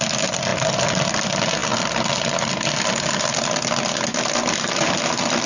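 Commercial kettle popcorn machine running with a steady motor hum, under a dense patter of light ticks and rattles as popped corn spills out of the tipped kettle into the steel bin.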